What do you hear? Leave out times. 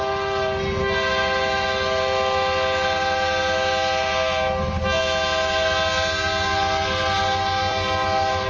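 Air horn of a GE AC4400CW diesel locomotive sounding at close range over the deep rumble of its diesel engine as it passes.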